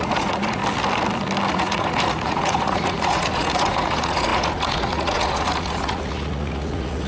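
A drink stirred with a straw in a plastic cup with a dome lid: rapid clicking and rattling against the plastic, easing off about six seconds in.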